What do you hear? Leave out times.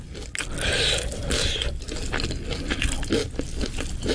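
Close-miked eating sounds.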